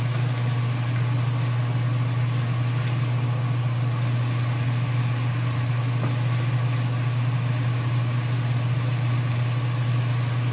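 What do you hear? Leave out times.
Bitter gourd slices sizzling in a frying pan under a steady low hum.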